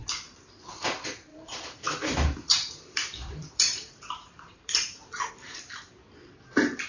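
Eating sounds from fufu and slimy ogbono (draw) soup eaten by hand: irregular wet smacks, sucks and clicks of lips, tongue and fingers.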